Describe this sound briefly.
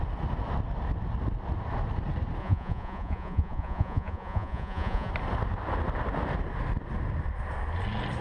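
Ford Gran Torino driving along the road.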